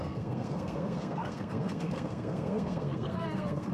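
Ford Focus WRC rally car's turbocharged four-cylinder engine running hard as the car slides through a gravel corner, with a voice over it.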